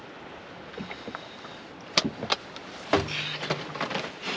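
Tackle being handled on a boat: two sharp clicks about two seconds in, then a knock followed by a brief low drone, over soft background hiss.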